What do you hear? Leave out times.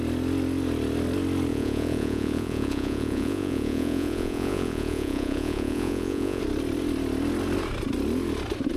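Beta Xtrainer 300 two-stroke dirt bike engine running while riding trail, its pitch rising and falling with the throttle.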